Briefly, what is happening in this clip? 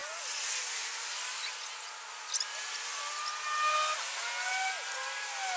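Distant motor engines whose pitch rises and falls, over a steady high hiss.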